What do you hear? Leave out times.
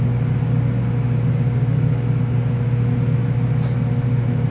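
Steady low hum of room or building background noise.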